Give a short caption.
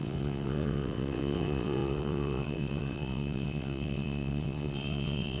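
Many motorcycle engines running together close by, with some revving, and voices shouting over them. A high steady tone sounds on and off.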